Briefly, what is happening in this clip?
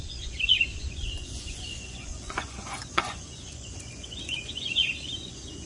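Outdoor ambience of many small birds chirping and twittering in irregular bursts, with wind rumbling on the microphone. A few sharp clicks and knocks come from the mess tin and utensils being handled.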